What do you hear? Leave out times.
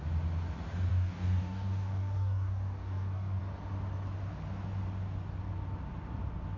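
Fire engine's diesel running as it rolls out of the station bay, mixed with the rumble of traffic passing close by.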